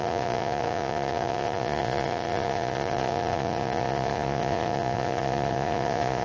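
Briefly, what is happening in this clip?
Homemade outboard motor on an inflatable boat running steadily at a high, even pitch.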